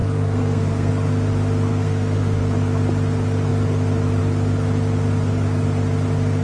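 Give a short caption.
Steady low electrical hum with a few fainter higher tones above it, unchanging throughout.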